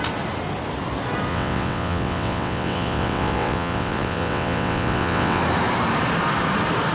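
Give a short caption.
Busy city street traffic: a steady rush of engines and tyres, with car horns honking.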